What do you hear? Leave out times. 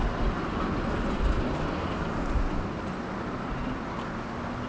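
A tram running on street tracks close by, its wheels clattering on the rails with a low rumble.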